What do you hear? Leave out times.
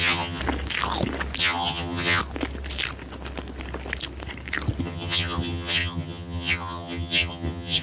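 Close-miked chewing of a mouthful of chicken biryani.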